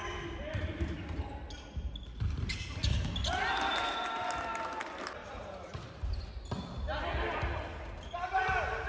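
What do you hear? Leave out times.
A volleyball rally in a large, echoing gymnasium: repeated sharp hits of the ball and its bounces on the court, with players shouting calls to each other.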